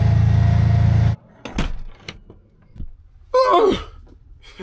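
Kawasaki Teryx4 UTV engine running steadily, then stopping abruptly about a second in. A few sharp knocks and thunks follow.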